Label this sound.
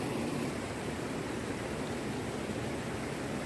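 river rapids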